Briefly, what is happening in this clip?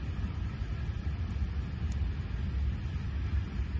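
Wind buffeting the microphone: a steady, low, fluttering rumble.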